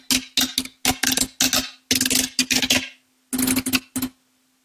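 Typing on a computer keyboard: quick runs of key clicks in bursts, thinning to a few single clicks near the end.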